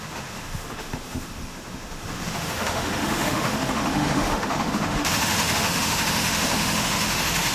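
Sailboat's inboard engine running in gear. It gets louder partway through and brighter a couple of seconds later, heard up close inside the engine compartment. The owners hear a clunky vibration and banging with the propeller engaged and do not know its cause.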